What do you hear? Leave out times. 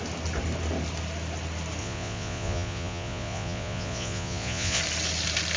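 Sliced ginger sizzling in hot oil in a wok.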